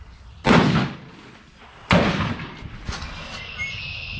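Two gunshots about a second and a half apart, each a sharp crack followed by a short echoing tail.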